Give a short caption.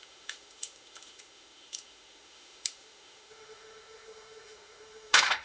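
Wooden spoon stirring and scraping a passion fruit and gelatine mixture in a stainless steel saucepan on a portable gas stove, with a few sharp knocks of the pan and spoon against the metal. A steady hiss, from the burner on low heat, cuts off shortly before the pan is lifted with a last knock.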